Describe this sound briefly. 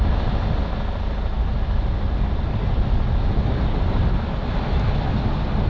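Steady road and engine noise of a car being driven, heard from inside the cabin, with two brief dropouts where the footage is cut.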